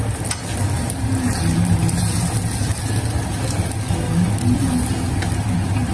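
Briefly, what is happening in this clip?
Tomatoes, green onion and beaten egg sizzling in a nonstick frying pan, stirred with wooden chopsticks, over a steady low hum.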